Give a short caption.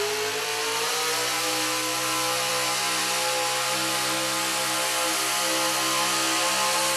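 Turbocharged engine of a 1960s Chevrolet pickup pulling truck under full load on the pulling track.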